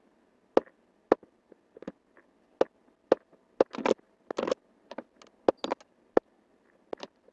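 Computer mouse buttons clicking irregularly, roughly two clicks a second, with a couple of quick rattling runs of clicks about four seconds in.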